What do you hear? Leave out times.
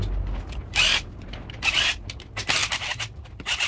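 BMW N62 V8 cylinder-head bolts being undone with an E12 Torx socket on a hand tool: irregular metallic clicks and scraping.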